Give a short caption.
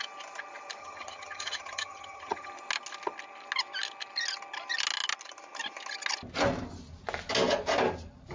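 Hand tools and sheet-metal parts being handled: scattered metallic clinks, taps and knocks.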